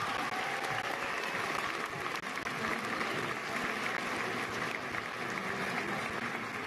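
Large audience applauding, which starts at once and tapers off near the end.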